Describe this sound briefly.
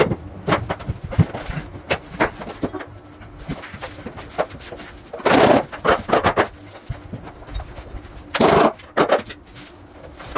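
Luxury vinyl planks being laid by hand on foam underlayment.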